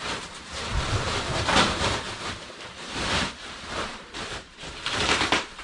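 Bubble wrap rustling and crinkling in irregular scrunches as it is handled and pulled back off a bicycle wheel.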